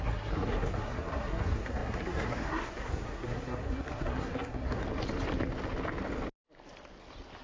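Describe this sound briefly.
Mountain bike riding down a rough dirt trail: wind buffeting the microphone over tyre noise and a scatter of rattles and knocks.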